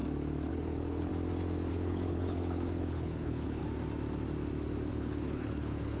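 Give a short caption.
ATV (four-wheeler) engine running while being ridden along a dirt trail, its engine note stepping up and down several times as the throttle changes.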